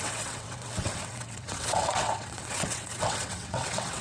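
Packaging crinkling and rustling as small items are unwrapped and handled, with a few light taps. It is loudest about two seconds in.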